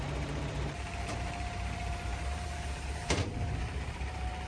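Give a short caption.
Semi truck's diesel engine running steadily, with a few short sharp clicks.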